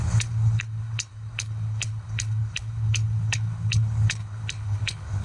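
Steel fire striker hitting a flint shard in glancing blows, a sharp click about two to three times a second, striking sparks onto char cloth held on the flint.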